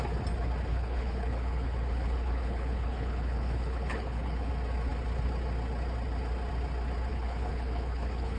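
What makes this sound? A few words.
telehandler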